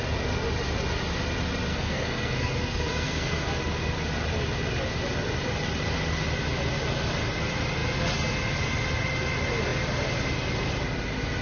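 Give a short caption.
Fire engine's motor and pump running steadily under load, with a steady high whine, as its hose sprays liquid onto the road.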